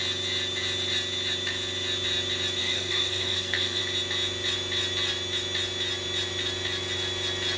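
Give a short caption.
Compressed-air die grinder with an aluminium-cutting carbide burr running at high speed with a steady high whine, cutting weld burn-through out of a welded aluminium pipe.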